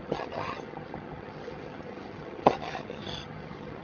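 Large knife slicing through a raw minced-meat sausage log and knocking down onto a wooden cutting board. There is a knock at the start, a softer one with a short scrape just after, and a sharper, louder knock about two and a half seconds in.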